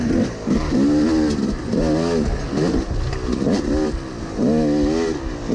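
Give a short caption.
Yamaha YZ250 two-stroke dirt bike engine, heard from on the bike, revving up and down under the rider's throttle.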